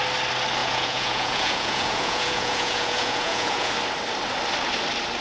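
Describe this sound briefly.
Airbus H135 P3 helicopter flying overhead: steady rotor noise mixed with the whine of its twin Pratt & Whitney PW206B3 turboshaft engines.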